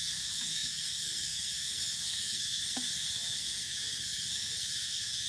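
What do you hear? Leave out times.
Steady chorus of insects: a continuous high-pitched buzz holding a few even tones, over a faint low rumble.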